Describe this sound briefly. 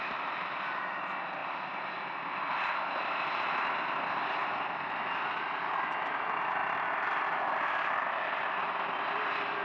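Jet engines of a line of taxiing F-22 Raptors, Pratt & Whitney F119 turbofans at taxi power. They make a steady, loud rush with a high whine that drifts slowly in pitch.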